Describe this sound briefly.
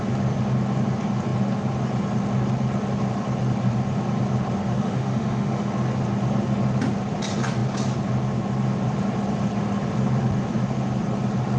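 Steady low machine hum from a running kitchen appliance.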